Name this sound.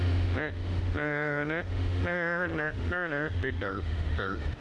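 motorcycle engine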